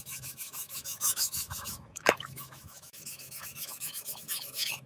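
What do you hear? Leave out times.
Flat steel blade scraping old residue off the rim of a speaker's frame in irregular rasping strokes, over a low steady hum.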